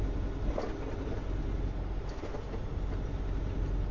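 Inside a moving semi-truck cab: the diesel engine running steadily with a low rumble and road noise as the truck drives along.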